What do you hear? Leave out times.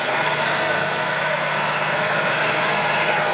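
1/14-scale radio-controlled model trucks' sound units playing a steady diesel-truck engine sound.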